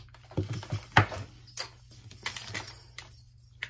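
Light clicks and knocks of a mini hot glue gun and its cord being handled and set down on a tabletop while it is connected, with the loudest knock a little over a second in.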